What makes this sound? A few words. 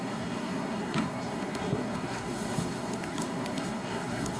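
screwdriver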